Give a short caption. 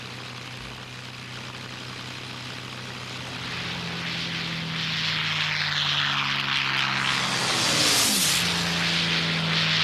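Several piston-engined propeller fighter planes running at take-off power, a steady engine sound that grows louder.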